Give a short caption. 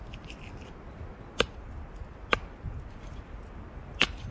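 Axe chopping wood.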